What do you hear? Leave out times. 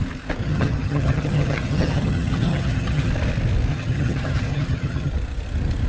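Mountain bike riding fast down a dirt trail.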